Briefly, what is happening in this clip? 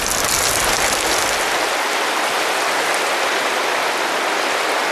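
Steady, heavy rain, an even wash of water noise.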